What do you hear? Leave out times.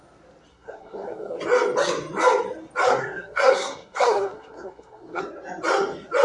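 Kennelled shelter dogs barking over and over, many barks in quick succession.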